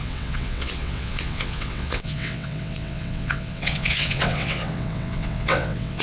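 Metal tongs clicking and scraping against the metal grate of a tabletop grill as tuna eyes are handled. There are about eight sharp clicks, spread irregularly, with a cluster a little past halfway, over a steady low hum.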